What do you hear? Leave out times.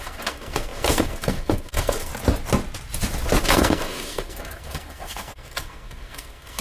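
Unboxing handling noise: cardboard boxes opened and slid, and parts lifted out and set down on a table, with scattered knocks, taps and scraping.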